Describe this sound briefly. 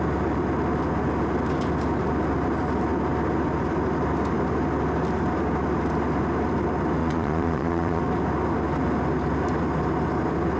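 Steady drone of a jet airliner in flight heard inside the cabin by the window, engine and rushing air blended into one even noise with a few faint steady tones over it.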